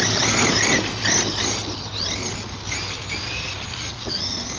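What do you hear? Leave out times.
Traxxas E-Revo 2.0 RC truck on a 4S LiPo, running with one tyre blown out. Its brushless motor whines up and down in pitch with each burst of throttle.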